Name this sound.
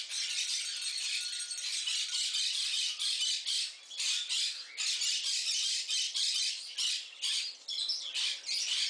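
cockatoo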